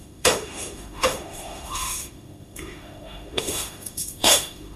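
Steel ladle knocking and scraping against a stainless steel pressure cooker while scooping cooked khichdi out into a plastic bowl: a few short clicks and knocks, the loudest about four and a half seconds in, over a faint low hum.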